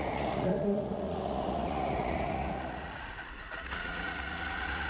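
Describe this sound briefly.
Go-kart running on an indoor track, heard from on board: a steady motor hum with several held tones that slowly gets quieter.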